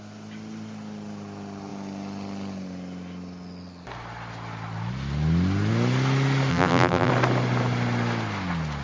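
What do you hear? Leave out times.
Plymouth Laser AWD turbo's turbocharged 4G63 four-cylinder revving as the car is drifted.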